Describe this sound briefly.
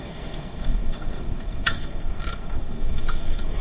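Metal clicks and knocks of a knife being repositioned and reclamped in a KME sharpener's blade clamp, with dull handling rumble between the clicks.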